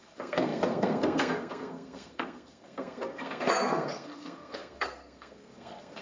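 Wooden door rattling and knocking as it is pushed open, with a few sharp clicks.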